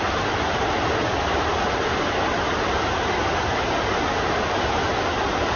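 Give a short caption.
Large waterfall at heavy flow: a steady roar of falling and churning water.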